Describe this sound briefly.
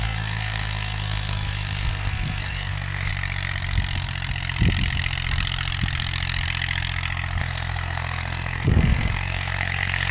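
Deutz-Fahr 55 tractor's diesel engine running with a steady low hum and a few brief knocks.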